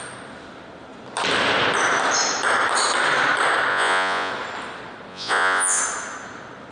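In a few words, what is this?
table tennis ball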